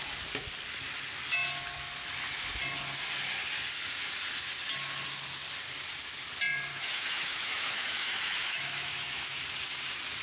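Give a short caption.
Chopped vegetables sizzling in hot oil in a metal cooking pot (kazan), stirred with a spoon. A steady frying hiss runs throughout, with a few brief metallic touches of the spoon against the pot.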